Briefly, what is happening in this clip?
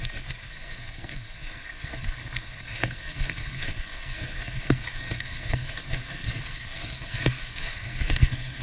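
Mountain bike ridden over a dirt and gravel track: steady tyre crunch and drivetrain noise with the ticking buzz of its Hope Pro 4 rear hub, and sharp rattles and knocks over bumps.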